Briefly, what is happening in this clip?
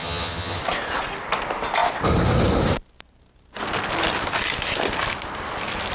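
Hands handling a tablet and tools on a workbench: scattered small clicks and taps.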